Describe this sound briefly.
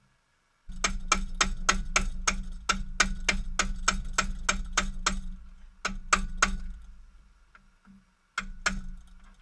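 Ball-peen hammer striking a broken metal fog-lamp bracket to bend it flat.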